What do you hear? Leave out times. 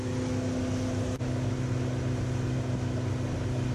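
Motorboat engine running steadily under way.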